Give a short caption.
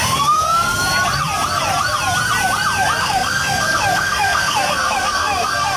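Police sirens: one tone falls in pitch.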